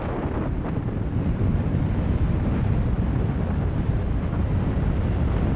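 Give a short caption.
Heavy wind rushing over the camera's microphone at track speed, with the BMW S1000RR's inline-four engine running underneath.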